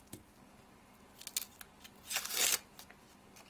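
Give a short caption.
Papery onion skins crackling and tearing as whole onions are peeled with a kitchen knife, in irregular short crackles with pauses between.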